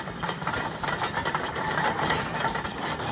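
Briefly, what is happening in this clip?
Caterpillar D6M crawler dozer's diesel engine running while its steel tracks clatter and crunch over crushed stone.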